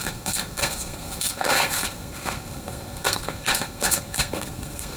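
A deck of tarot cards being shuffled and handled: irregular soft slaps and swishes of card stock, the loudest about one and a half seconds in.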